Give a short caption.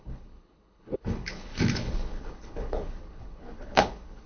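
Hands opening a sealed cardboard trading-card box: rustling and sharp clicks as the wrapping is worked off, a box cutter slitting the seal, and the lid flapped open.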